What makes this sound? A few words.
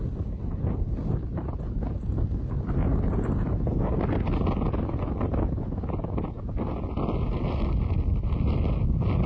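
skiing wind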